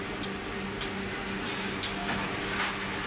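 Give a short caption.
Automatic woven-bag packaging machine running.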